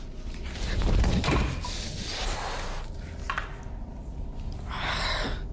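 A heavy thud about half a second in, followed by rustling noise, a sharp click, and a short burst of hiss near the end.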